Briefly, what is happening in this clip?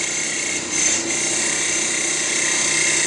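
Mustang MT5025 mini CNC wood lathe running, its spindle turning a wooden blank while the cutting tool shaves the wood, with a steady hum under the cutting.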